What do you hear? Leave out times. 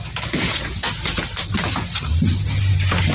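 Scattered clicks, knocks and rustling from a door being opened and a phone being handled while walking.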